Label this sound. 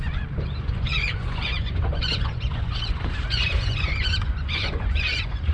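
seabirds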